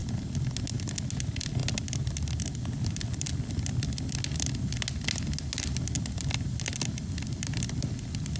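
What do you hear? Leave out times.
Split logs burning in a fireplace: frequent sharp crackles and pops over a steady low rumble of flame.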